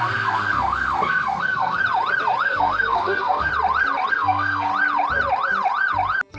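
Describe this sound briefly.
Police car siren sounding in a fast yelp.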